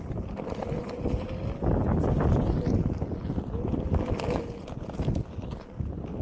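Wind rushing over the microphone and the rumble of a single-wheel electric board rolling fast over a dirt trail. A faint motor whine rises and falls in pitch several times, and there are scattered clicks and knocks from bumps in the trail.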